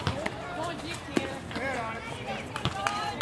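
Several people's voices chattering and calling in the background, fairly high-pitched, with a few sharp clicks among them.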